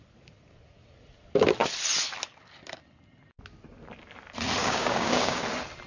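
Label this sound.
crushing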